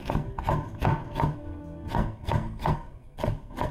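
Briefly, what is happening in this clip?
Chef's knife slicing green bell pepper into thin strips on a wooden cutting board.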